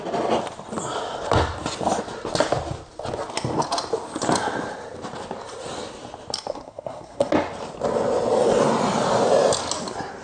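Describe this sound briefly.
Sheet vinyl lino being handled and worked into place on a floor: irregular rustling, scraping and sliding of the sheet.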